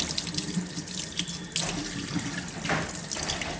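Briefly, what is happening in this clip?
Kitchen faucet running into a stainless-steel sink, water splashing unevenly over a fish fillet being rinsed by hand.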